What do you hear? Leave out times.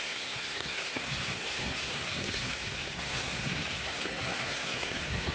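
Small fish deep-frying in a cast-iron kazan of hot oil: a steady, dense sizzle and crackle of bubbling oil around freshly added fish.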